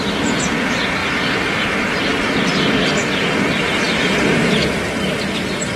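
Birds chirping throughout, many short high calls, over a low rumble from a departing passenger train hauled by a V43 electric locomotive as it rolls away.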